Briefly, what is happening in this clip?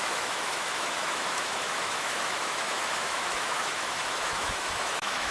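Shallow creek water running over a smooth granite slab and a gravelly bed.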